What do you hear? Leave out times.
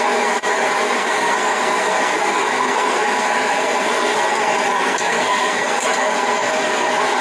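Handheld gas torch burning with a steady rush as it heats a crankshaft counterweight to free a press-fitted crank pin.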